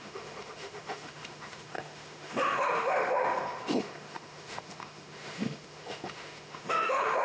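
Puppies barking and yapping in play, in two bursts of about a second each: one about two and a half seconds in and one near the end. A single sharp click comes just before the first burst.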